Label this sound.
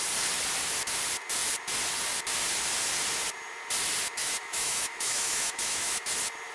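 airbrush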